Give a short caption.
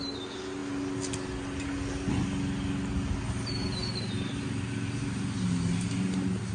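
A steady low engine hum that shifts pitch a couple of times.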